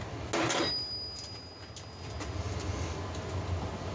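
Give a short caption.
A few short metal clanks at the lathe's tool post.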